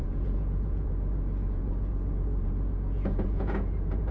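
A tour boat's engine running steadily, a constant low drone heard from on board, with a brief higher-pitched sound about three seconds in.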